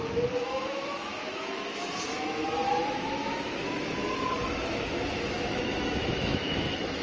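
X'Trapolis 100 electric train pulling away, its traction motors whining in several tones that rise steadily in pitch as it gathers speed, over the rumble of wheels on rail. A low thud comes near the end.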